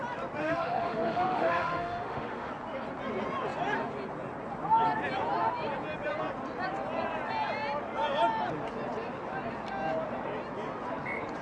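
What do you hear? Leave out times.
Overlapping voices of players on a touch football field calling out and chattering to one another, with a few louder shouts.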